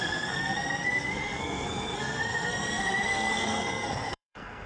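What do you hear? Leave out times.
Electric light-rail trolley train pulling past the platform. Its traction motors whine, rising in pitch in steps as it speeds up, over the rumble of the wheels on the rails.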